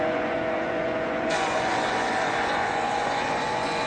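Jointer running, its spinning cutter head shaving the edge of a board pushed steadily across it. The noise is steady, and a higher hiss joins in about one and a half seconds in.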